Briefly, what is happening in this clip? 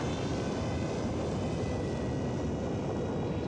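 Electric RC airplane in flight: the brushless motor and propeller whine faintly, shifting in pitch with the throttle, over a loud steady rush of air.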